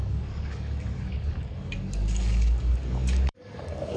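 Granite stone roller of an ammi grinding soaked moong dal on the flat stone: a low rumble with wet squishing, cutting off suddenly about three and a half seconds in.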